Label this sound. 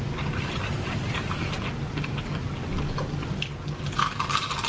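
chewing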